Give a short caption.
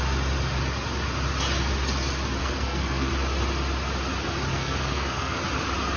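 Airport apron bus engine running with a steady low hum, heard from inside the bus over steady road and rain noise.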